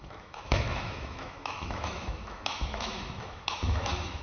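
Table tennis rally: the ball clicking back and forth off the paddles and the table, about two hits a second, with a couple of heavier thuds about a second in and near the end.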